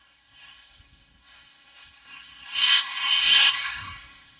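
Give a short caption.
Two-stroke 800 snowmobile engine, stock except for a GGB mountain can silencer.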